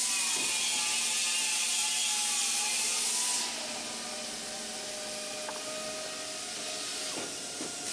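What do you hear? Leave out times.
Steady workshop machine noise.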